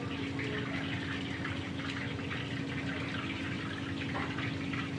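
A steady machine hum at one pitch under an even rushing noise, with faint scratchy rustles on top.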